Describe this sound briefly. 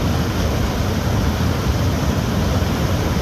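Floodwater pouring over a weir and rushing down its stepped apron in a steady, loud rush.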